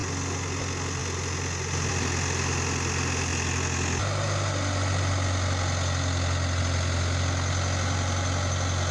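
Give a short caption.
Backhoe loader's diesel engine running steadily at low revs as the backhoe works in mud.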